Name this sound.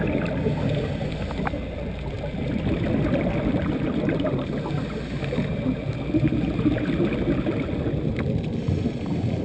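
scuba regulator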